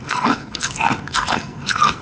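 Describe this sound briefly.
Frozen ice being bitten and chewed.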